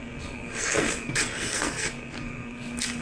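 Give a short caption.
Biting into and chewing a piece of yellow-fleshed watermelon close to the microphone.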